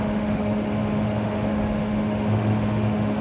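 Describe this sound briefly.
A tugboat's diesel engine running steadily, a low, even hum that does not change.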